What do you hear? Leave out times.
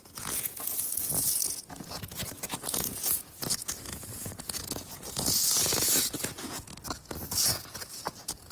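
A cut-open jersey relic trading card being torn and peeled apart by hand, its glued cardstock, paper and foam layers ripping and scraping in irregular bursts.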